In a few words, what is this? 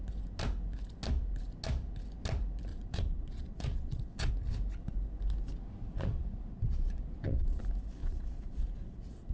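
card holders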